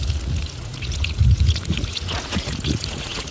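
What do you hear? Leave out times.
A freshly floured chicken leg deep-frying in hot oil in a cast iron skillet: steady sizzling and bubbling with small crackling pops. A few dull low thumps.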